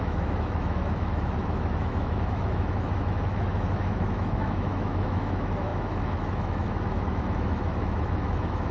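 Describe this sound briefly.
Diesel engine of a standing KiRo 185 series railcar idling, a steady low hum that does not change.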